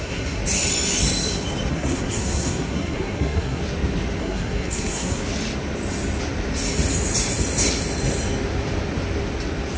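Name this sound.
train wheels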